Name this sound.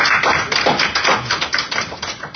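applause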